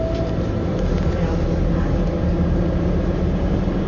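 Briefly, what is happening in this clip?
Scania K94IB coach engine running steadily, heard from inside the passenger saloon.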